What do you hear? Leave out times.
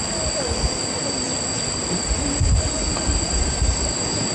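Insects singing in two steady, shrill high tones.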